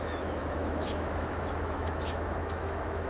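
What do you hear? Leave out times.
Distant steady rumble of an Airbus A380-841's Rolls-Royce Trent 970 jet engines on the runway.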